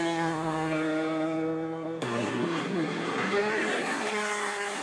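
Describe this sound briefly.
Racing cars' engines at high revs in several cut-together trackside passes: a Mercedes-Benz SLS AMG GT3's V8 and a BMW M3 E36 GTR. Each engine note rises through the gears and sweeps down as the car passes.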